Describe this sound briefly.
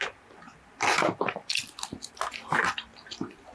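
Close-miked wet chewing and mouth sounds of a person eating soft food: ahi poke, rice and shredded kalua pork. Scattered short clicks and taps from a plastic fork against the plastic tub and foam clamshell run through it.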